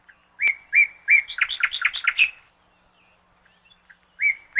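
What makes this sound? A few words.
bird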